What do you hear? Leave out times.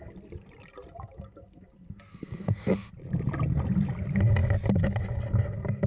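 Underwater noise of a strong river current heard through a diver's camera housing: a constant low rush and rumble of water, with many small clicks and knocks against the camera.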